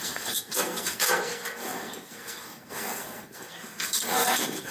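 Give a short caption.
Sharp metallic clanks from a steel cattle head gate as the restrained animal jerks its head.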